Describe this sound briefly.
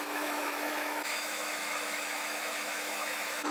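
Vitamix high-power blender running continuously on a thick green banana smoothie.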